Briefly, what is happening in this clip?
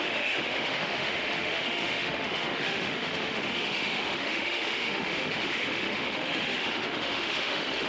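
Passenger train running at speed, heard from an open coach window: a steady rush of wheels on rail and wind, with no letup.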